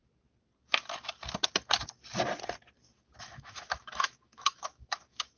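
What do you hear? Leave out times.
Small plastic packaging handled with long fingernails.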